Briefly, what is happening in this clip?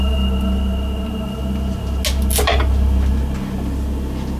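A banana being pulled off a banana hanger and peeled by hand.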